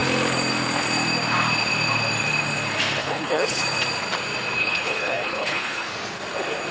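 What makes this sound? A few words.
vehicle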